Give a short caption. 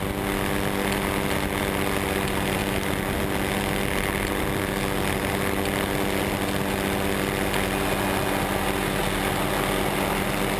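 Helicopter in flight: the steady drone of its engine and rotors, with a constant hum of several even tones under a rushing noise.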